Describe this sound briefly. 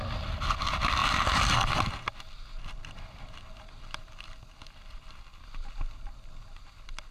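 Skis sliding and scraping over groomed piste snow during a downhill run, heard through a chest-mounted action camera.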